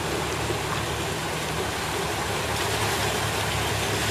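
Engine of a Toyota pickup songthaew running at low speed as it drives through floodwater close by, with water sloshing and splashing around its wheels.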